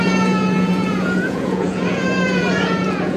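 A young child giving two long, high-pitched wailing cries, each lasting over a second, over the steady low hum of the ferry's engines.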